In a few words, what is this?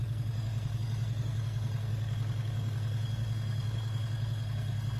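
car engine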